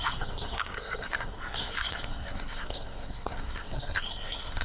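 Wild animal calls: a short high chirp repeating evenly about once every second and a bit, over a steady high thin whine and a fainter lower hum, with scattered soft clicks.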